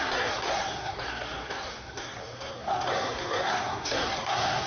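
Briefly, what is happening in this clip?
Table tennis ball on practice serves.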